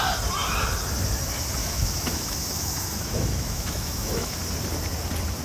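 Insects droning steadily, a high even drone.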